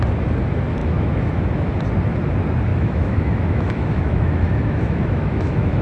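Steady low rumble of open-air background noise, with a few faint ticks scattered through it.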